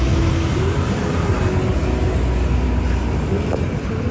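Steady low rumble of outdoor background noise, with one sharp click a little under four seconds in.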